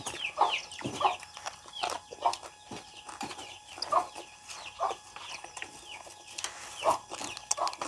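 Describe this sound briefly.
Chickens clucking.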